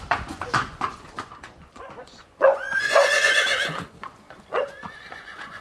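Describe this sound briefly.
Pony's hooves clip-clopping on a hard stable yard as it is led.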